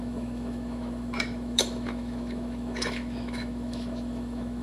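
A few light clicks and taps of a small glass spice jar being handled as pinches of dried herb are taken out, over a steady low hum.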